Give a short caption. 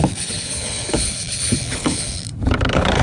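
Spinning reel cranked in spurts against a hooked fish, its gears and handle giving a fast rattling clicking.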